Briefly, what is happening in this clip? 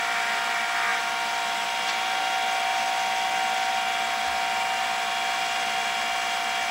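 Wood lathe running faintly with a steady whine.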